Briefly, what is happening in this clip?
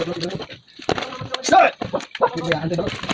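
People talking throughout, with scattered light clicks and knocks as live crabs are handled and scrubbed clean in a metal basin.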